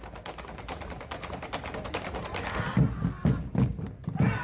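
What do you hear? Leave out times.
Ensemble of Argentine bombo legüero drums beaten with sticks in a fast, driving rhythm: deep thuds mixed with sharp stick clicks.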